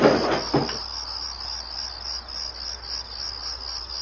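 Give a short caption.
Crickets chirping in a steady, pulsing high trill, with a few brief rustles and knocks early on as a drawer is opened.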